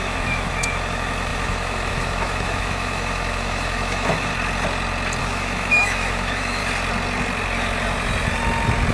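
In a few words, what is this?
digger engine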